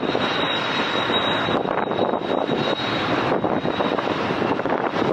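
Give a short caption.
BNSF diesel freight locomotives rumbling past in a long consist, their engines and wheels making a steady heavy noise.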